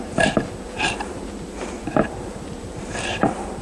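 Kitchen knife chopping fresh parsley and basil on a wooden chopping board: a handful of short, irregularly spaced knocks.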